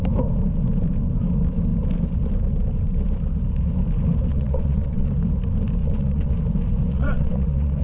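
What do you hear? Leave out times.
Steady, heavy rumble of wind over the microphone of a camera riding on a cyclocross bike during the race, with the riding noise of the bike underneath.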